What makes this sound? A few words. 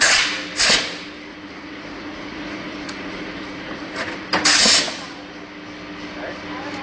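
jig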